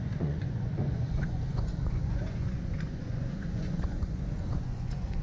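Mutton frying in a karahi: sizzling, with irregular clinks and scrapes of a metal ladle stirring, over a steady low rumble.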